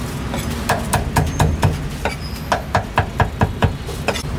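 Rapid, even knocking from food preparation at a street stall, about four to five strokes a second.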